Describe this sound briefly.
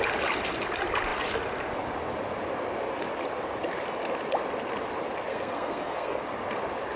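Steady rush of a flowing forest stream under a constant high insect drone, with a few brief louder noises.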